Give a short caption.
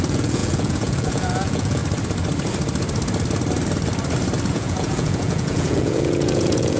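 A slow procession of many motorcycles riding past, their engines running together in a steady mixed drone.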